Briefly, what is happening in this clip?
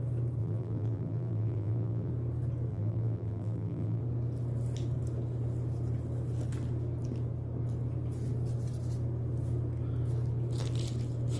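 Close-up eating of crispy broasted chicken: irregular crunching bites and chewing, over a steady low hum.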